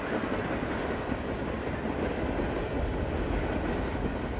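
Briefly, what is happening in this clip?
Freight cars of a long CSX freight train rolling past close by: a continuous rumble and rattle of steel wheels on the rails, with clickety-clack over the rail joints.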